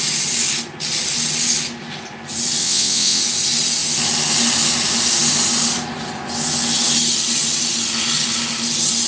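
Abrasive paper held by hand against a wooden base spinning on a woodturning lathe, giving a steady hiss that stops briefly three times as the paper is lifted off. Under it runs the lathe motor's steady hum.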